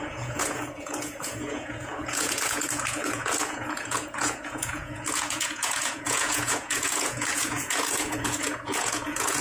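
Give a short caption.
Irregular scraping and tapping of a kitchen utensil as thick turnip and rice-flour batter is scooped and spread into a parchment-lined steaming pan.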